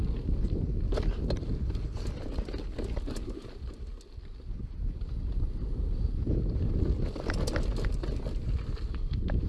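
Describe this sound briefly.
Mountain bike riding fast down a dirt trail: heavy wind buffeting on the action camera's microphone and tyre rumble, with frequent rattles and knocks from the bike over bumps.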